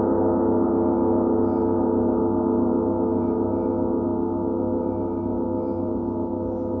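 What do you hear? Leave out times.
Large Paiste gong ringing on after a strike, a dense cluster of steady tones slowly fading away.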